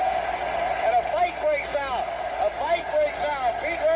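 A baseball broadcast announcer talking over a steady background tone.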